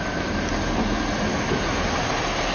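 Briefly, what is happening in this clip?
Class 165 Networker Turbo diesel multiple unit running along the platform past the listener.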